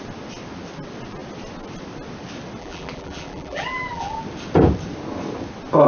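A cat meows once, a short call that rises and then falls, a little past halfway; a single sharp knock follows about half a second later. A steady hiss runs underneath.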